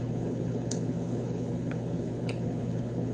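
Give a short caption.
Steady low hum of a running machine or appliance, with faint scattered clicks from eating and chewing.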